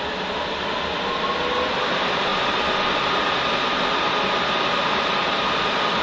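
TIG welding arc on an aluminium ATV swingarm: a steady hiss with a faint, steady high tone, growing a little louder over the first second or two and then holding.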